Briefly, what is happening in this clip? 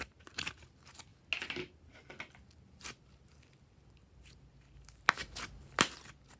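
Slime being squeezed, poked and stretched by hand, giving irregular sharp clicks and pops in flurries.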